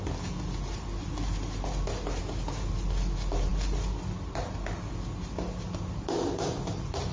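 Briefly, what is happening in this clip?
Edwin Jagger double-edge safety razor with a Derby Extra blade scraping through lathered stubble.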